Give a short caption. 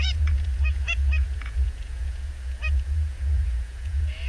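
Canada goose honks: a few scattered calls.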